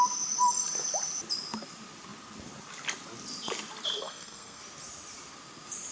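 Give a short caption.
Tropical forest ambience.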